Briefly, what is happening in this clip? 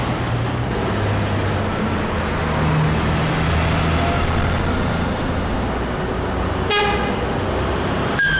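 A convoy of heavy trucks running past, their engines rumbling.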